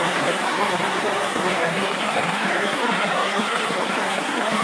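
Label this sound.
stream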